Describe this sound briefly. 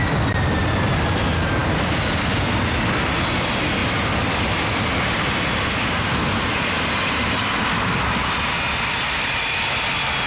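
Jet airliner engines running loud and steady, a broad roar with high whining tones on top.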